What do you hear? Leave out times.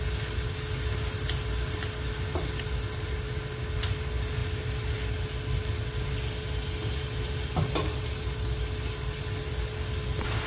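Grated zucchini sautéing in butter in a frying pan, with a steady soft sizzle as the liquid it has released cooks off, and a silicone spatula now and then stirring and tapping against the pan. A faint steady hum runs underneath.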